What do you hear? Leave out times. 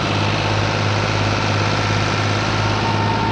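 New Holland Fiat 480 tractor's diesel engine running steadily at working speed, driving a wheat thresher through its PTO shaft, with the thresher's drum, pulleys and belts whirring and a steady whine over the engine.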